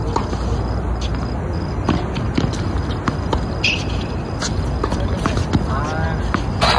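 Tennis balls struck by rackets during a doubles point on a hard court: sharp pops spaced a second or so apart, the loudest about half a second in, with shoe steps between them. A loud rushing noise breaks in near the end.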